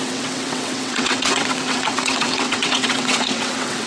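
Typing on a computer keyboard: a quick run of about a dozen keystrokes between about one and three and a half seconds in, over a faint steady hum.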